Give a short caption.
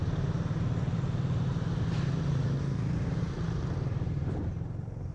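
Small motorbike engine running steadily at low speed on a street, with the hum of passing traffic.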